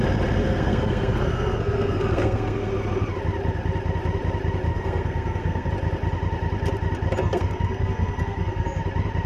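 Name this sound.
motorcycle engine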